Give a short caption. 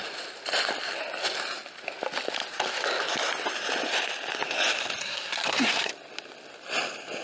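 Footsteps crunching through dry leaf litter and pine needles, with rustling of clothing and the handheld camera.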